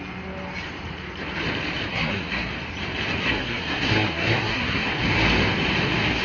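Heavy truck hauling a house on a trailer rolls slowly past, its engine and running gear making a dense rumble that grows louder from about one and a half seconds in.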